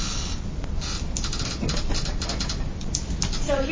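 A rapid run of light clicks and taps in the middle, with a voice starting just before the end.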